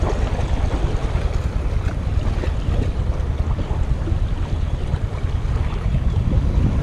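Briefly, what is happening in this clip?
Wind buffeting the microphone over waves washing against shoreline rocks: a steady rush of noise with a low rumble.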